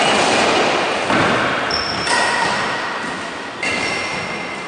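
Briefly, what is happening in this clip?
Badminton rally in a large echoing hall.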